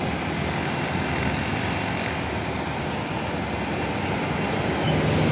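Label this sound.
jet engine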